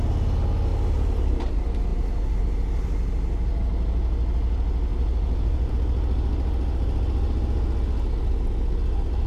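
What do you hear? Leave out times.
Harley-Davidson Ultra Limited's V-twin engine running steadily while riding along a road, a continuous deep rumble.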